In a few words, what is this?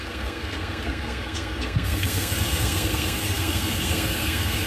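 kitchen noise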